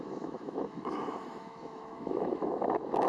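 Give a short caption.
Saito 82 four-stroke glow engine of a radio-control model aircraft in flight overhead. Its note rises and falls as the plane passes and manoeuvres, with gusts of wind buffeting the microphone.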